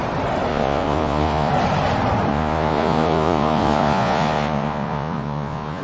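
A vehicle passing on a wet road: a steady rush of tyre hiss that swells to its loudest about three to four seconds in, then fades away.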